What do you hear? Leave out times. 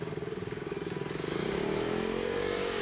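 KTM Duke 390's single-cylinder engine revving up and falling back again and again as the bike is throttled on and off through tight turns, the pitch rising and dropping with each turn.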